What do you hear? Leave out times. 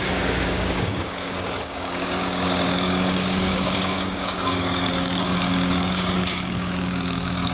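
Massey Ferguson 5445 tractor engine running under load while driving front and rear mulchers, with a steady haze of machine noise over the engine note.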